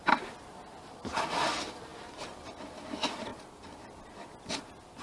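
Plastic bags of sugar syrup and a cloth hive cover rustling, with a few light knocks on the wooden hive, as they are handled on top of the frames. There is a longer rustle about one and a half seconds in and shorter ones after it.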